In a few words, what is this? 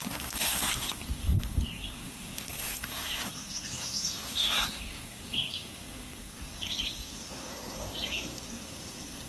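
handling noise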